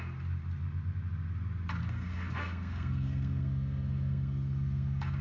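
An engine running steadily at idle, a low, even hum that settles about halfway through, with two sharp clicks over it.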